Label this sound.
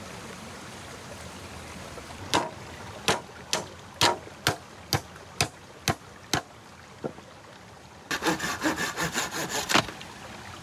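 hand saw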